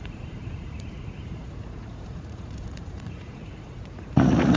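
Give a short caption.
Small stick campfire crackling faintly.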